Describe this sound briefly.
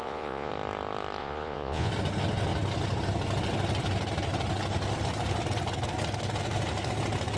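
Drag-racing vehicle engines.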